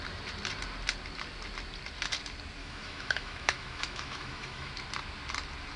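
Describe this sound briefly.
A big cat crunching its food noisily: irregular sharp crunches, a dozen or so spaced unevenly.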